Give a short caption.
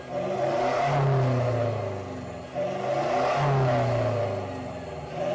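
Toyota Hilux Vigo VNT turbo-diesel engine free-revved through an HKS Legamax aftermarket exhaust.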